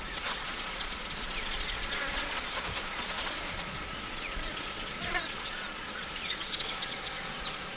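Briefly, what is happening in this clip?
Forest ambience of insects chirping and buzzing.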